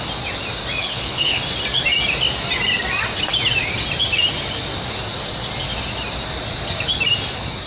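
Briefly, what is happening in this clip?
Forest birds chirping and trilling in a dawn chorus, many short calls overlapping, over a steady high insect drone that pulses evenly.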